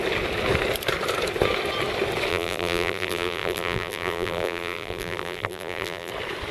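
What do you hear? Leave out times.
Mountain bike rolling fast down a gravel fire road: steady tyre crunch on loose gravel with scattered clicks and rattles, and wind rumbling on the microphone.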